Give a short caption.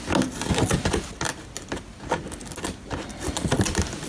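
Fingernails picking at and peeling a sticker off a thin clear plastic packaging box: irregular clicks and ticks.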